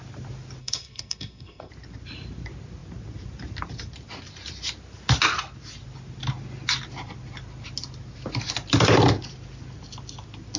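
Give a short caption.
Paper stickers and sticker-book pages being handled: scattered rustles, small taps and the light tearing of stickers peeled off their backing sheet.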